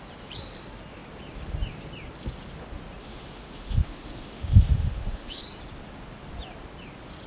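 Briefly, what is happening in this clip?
Birds chirping, with many short high calls and quick falling whistles scattered throughout, over a steady outdoor hiss. A few dull low thumps break in.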